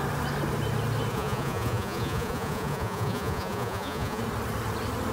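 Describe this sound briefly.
Honeybees buzzing steadily around an open hive box, a continuous low hum.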